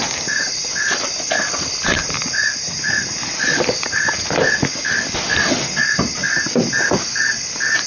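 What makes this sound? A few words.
crickets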